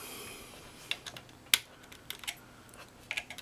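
Scattered light clicks and taps from hands handling a Dell Wyse 5010 thin client's open plastic-and-metal case, with one sharp click about one and a half seconds in.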